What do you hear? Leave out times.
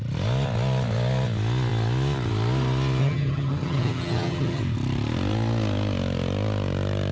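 Four-stroke pit bike engine revving up and down hard under load, the throttle worked again and again as the bike climbs a steep, rocky dirt hill.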